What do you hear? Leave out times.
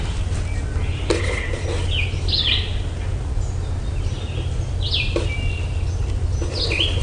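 Woodland birds calling in short chirps and whistles, with a frog calling close by. A steady low hum runs underneath.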